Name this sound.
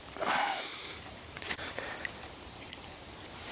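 breathing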